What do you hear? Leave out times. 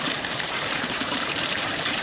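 Steady rush of flowing water, with two short rising squeaky calls over it.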